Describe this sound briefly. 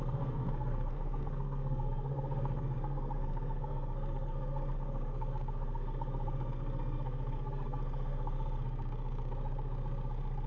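Single-engine piston airplane's engine and propeller running steadily at low power while taxiing, heard from inside the cabin.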